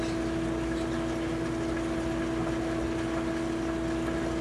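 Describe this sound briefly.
Steady machine hum with a few constant pitches and no change in level.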